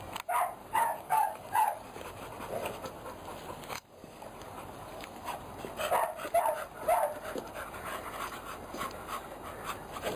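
A dog barking in two short runs: about four barks soon after the start, then three or four more around six to seven seconds in.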